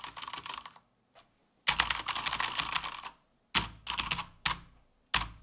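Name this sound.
mechanical keyboard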